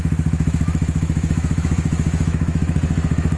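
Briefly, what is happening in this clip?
Viar Cross X 200 ES trail bike's single-cylinder four-stroke engine idling steadily through an aftermarket GP7 Predator muffler, an even, regular exhaust beat.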